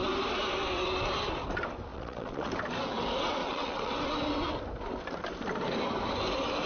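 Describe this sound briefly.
CAKE electric motocross bike ridden hard through loose dirt berms: its electric motor whines under throttle while the knobbly tyres tear and spray the soft dirt.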